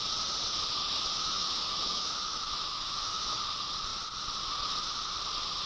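A chorus of male periodical cicadas calling in unison, a steady, unbroken drone with a lower whine beneath it: the males' mating call.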